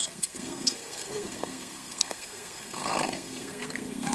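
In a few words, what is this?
lion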